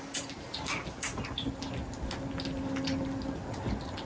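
Kittens crunching dry kibble from a plate: faint, irregular crunches and clicks, the sharpest about a third of a second in.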